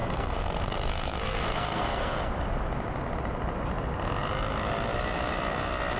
Poznan, balcony - eager weed-whacker
a man overdriving a string trimmer in the early morning hours. the machine grinding, chugging and roaring as it's eating itself into the exuberant grass.